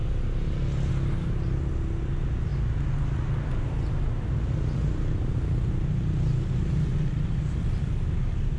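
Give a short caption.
Steady low rumble of road traffic and vehicle noise while moving through city streets.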